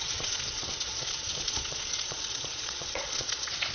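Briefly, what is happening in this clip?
Chopped onion, green chillies, ginger and garlic sizzling in hot oil in a non-stick kadai, with the occasional scrape of a silicone spatula stirring them.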